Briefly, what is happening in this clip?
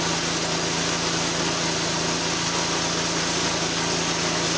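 Homemade chainsaw mill driven by a 6.5 hp small engine, running at a steady pitch as its chain cuts lengthwise through a log.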